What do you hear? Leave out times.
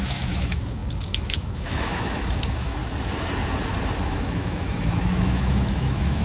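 Water running, splashing and dripping during a hand car wash.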